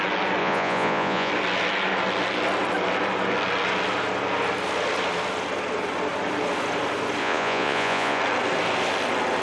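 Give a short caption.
Zeppelin NT airship's piston engines and propellers running steadily at takeoff power as it passes low overhead.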